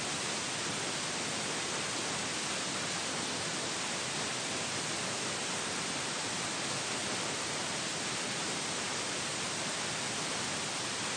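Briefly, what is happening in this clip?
Steady, loud hiss of recording static, brightest in the treble, with no other sound over it.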